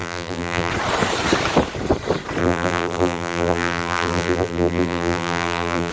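Wind buffeting the microphone of a skier moving downhill. Skis make an irregular scraping hiss over packed, groomed snow.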